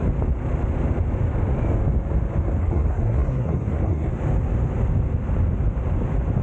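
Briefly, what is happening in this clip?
Wind buffeting the microphone while riding a Kawasaki Z650 motorcycle, its parallel-twin engine running steadily underneath.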